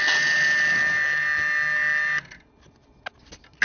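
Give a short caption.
Drill press running with a steady whine while a 2¾-inch Forstner bit bores into Kaizen foam.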